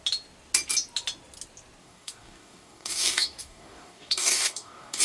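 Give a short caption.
A metal spatula scraping and clinking against a stainless-steel mesh strainer and a steel mixer-grinder jar as boiled flat beans are pushed into the jar: a series of short scrapes and clinks.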